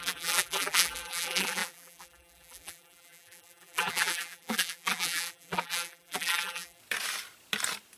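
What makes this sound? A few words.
concrete scraping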